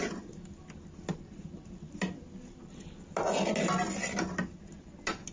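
Metal spoon stirring diced sausage in an aluminium saucepan: faint scrapes and single taps of the spoon against the pan, with a longer run of scraping about three seconds in.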